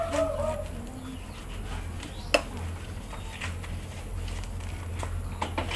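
A dog whimpering briefly about half a second in, a short whine that bends in pitch. A single sharp click comes about two and a half seconds in, over a steady low hum.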